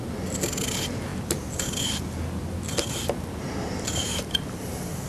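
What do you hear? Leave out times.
Small turning knife paring thin strips off a raw potato.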